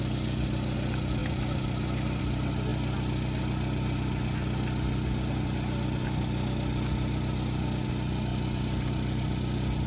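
A van's engine idling steadily, an even hum with no change in speed.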